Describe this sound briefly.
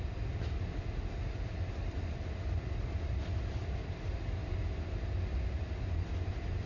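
Steady low mechanical rumble.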